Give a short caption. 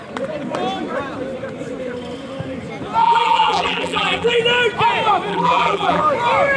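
Several voices shouting across a rugby pitch, players and touchline calling out in bursts during play.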